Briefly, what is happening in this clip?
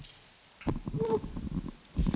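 Handling noise on a table microphone.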